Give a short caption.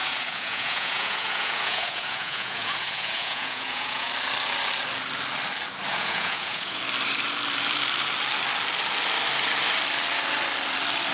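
Engines of several demolition derby cars running and revving hard together in a loud, continuous racket, rising and falling in pitch. A few sharp knocks stand out.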